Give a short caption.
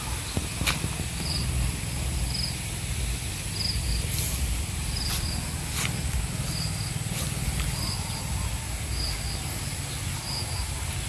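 Insects buzzing steadily in high tones.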